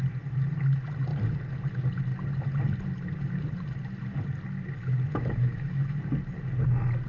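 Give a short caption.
Water rushing and splashing along the hull of a Viper sport boat under sail, mixed with wind on the deck-mounted camera. It surges and eases unevenly, with a few knocks of the chop against the hull.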